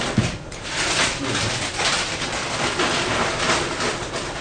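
Light knocks and rustling as a quadcopter's carbon-fibre frame and its wires are handled and set down on a work mat.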